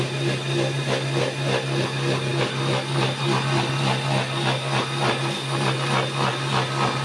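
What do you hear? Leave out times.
Electric mixer grinder (mixie) running steadily with a strong motor hum, blending mango shake after extra milk has been added to thin it.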